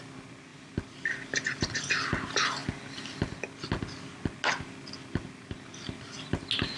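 Round plastic magnetic markers being set one after another onto a magnetic coaching board: a string of light, separate clicks, about one or two a second.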